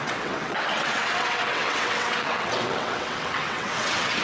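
Ice hockey play in an indoor rink: skates scraping the ice under a steady hall noise, with a few sharp clacks of sticks and puck.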